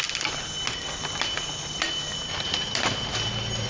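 Sharp wooden clicks and cracks as a bent-sapling snare trap is handled: a quick run of clicks at the start, then single cracks every half second to a second. A faint steady high insect whine runs underneath.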